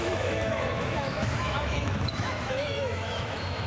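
Many basketballs being dribbled at once by a crowd of children on a hardwood gym floor, a steady overlapping clatter of bounces mixed with children's voices.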